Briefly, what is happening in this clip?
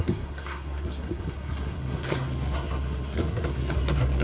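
Engine of a Heil rear-loader garbage truck running steadily at low speed, with scattered light clanks and knocks.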